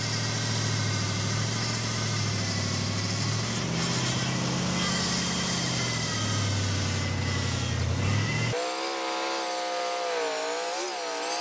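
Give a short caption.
The freshly rebuilt engine of a 1986 Ford F250 pickup running while the truck is driven at low speed, its note rising and falling with the throttle. It is running smoothly.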